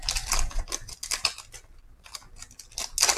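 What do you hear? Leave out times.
Foil-wrapped 2020 Donruss Optic football card packs being torn open and crinkled by hand, one after another: about seven separate bursts of tearing and crinkling wrapper with short pauses between them.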